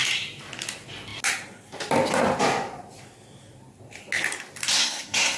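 A hen's egg being cracked and its shell broken open by hand: a handful of short cracking and crunching noises, the loudest about two seconds in and several more near the end.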